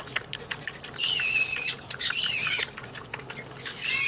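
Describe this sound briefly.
A small dog lapping liquid from a drinking glass: a quick run of wet tongue clicks and splashes against the glass.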